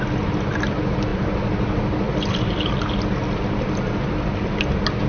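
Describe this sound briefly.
Water poured from a glass bottle into a drinking glass, over a steady low hum, with a few light clicks.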